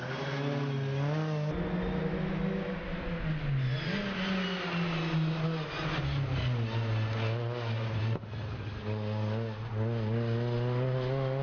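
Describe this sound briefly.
Ford Fiesta ST rally car's four-cylinder engine driven hard.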